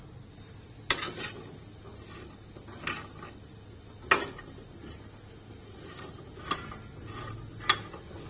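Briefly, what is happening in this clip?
Roasted cashews handled on a ceramic plate inside an open convection microwave: half a dozen sharp clinks and knocks of nuts and plate.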